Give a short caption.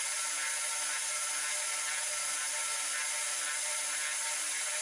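Angle grinder running at speed with a dry drilling bit grinding into hard ceramic tile, a steady high motor whine over a gritty hiss.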